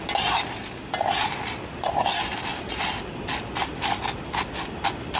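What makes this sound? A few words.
coffee beans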